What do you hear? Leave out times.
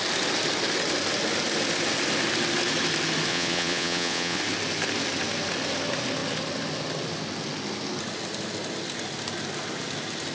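N gauge model diesel locomotives running on model track: a steady whirring of the small electric motors with the rumble of metal wheels on the rails.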